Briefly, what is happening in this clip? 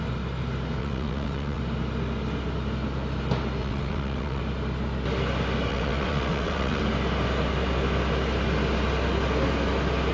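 LiuGong motor grader's diesel engine running steadily as it grades, its low note shifting a few times.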